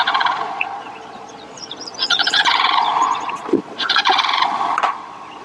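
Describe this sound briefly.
Sandhill cranes calling.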